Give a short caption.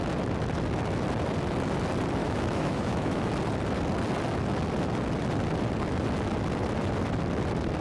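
Motorcycle riding at highway speed: a steady rush of wind buffeting an arm-mounted camera's microphone, with the bike's engine and road noise running underneath.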